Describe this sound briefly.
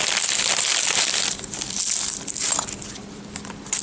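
Thin clear plastic bag crinkling and rustling as hands open it and take out a foam microphone windscreen.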